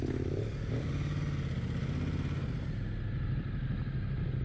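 Motorcycle engines running at low revs as two bikes pull away slowly from a standstill.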